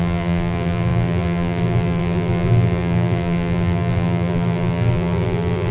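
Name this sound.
tractor engine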